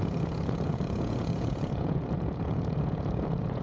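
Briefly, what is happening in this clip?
Go-kart engine running steadily, its revs rising and falling a little over a continuous low drone. A high hiss comes and goes over it.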